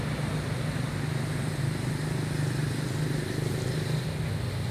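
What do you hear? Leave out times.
Road traffic: a steady low engine hum from passing vehicles that swells louder a couple of times as they go by.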